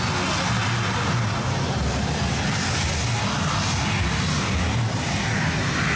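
Boeing 737 airliner's jet engines running loud as it rolls along the runway: a steady deep rumble with a hiss over it.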